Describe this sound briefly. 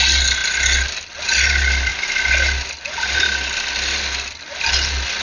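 Longarm quilting machine stitching as the machine head is guided freehand across the quilt.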